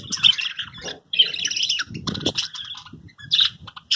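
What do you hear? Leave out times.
A flock of caged budgerigars chattering, with rapid high chirps and warbles coming in bursts broken by short pauses.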